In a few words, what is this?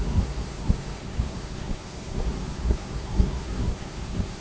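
hum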